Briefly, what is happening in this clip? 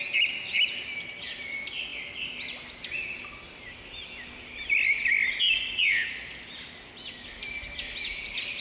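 Small birds chirping and twittering, with several bursts of rapid, loud chirps.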